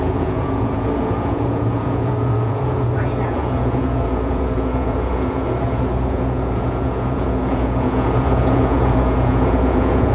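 Electric rack railcar Beh 2/4 n°72 climbing in rack mode at about 24 km/h, heard from inside the driver's cab: a steady running hum with several steady whining tones, growing a little louder in the last few seconds.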